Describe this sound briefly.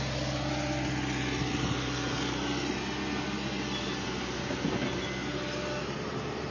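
Hitachi hydraulic excavator's diesel engine running steadily while the machine works.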